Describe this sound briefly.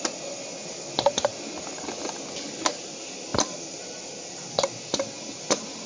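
MEC FL-8 spring-forming machine running, a steady hum under frequent sharp metallic clicks and clinks at an irregular pace as it forms tiny double torsion springs from .024-inch wire.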